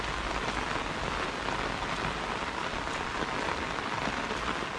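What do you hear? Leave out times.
Steady rain, drops hitting an umbrella held overhead and the wet ground around it, with fine scattered drop ticks throughout.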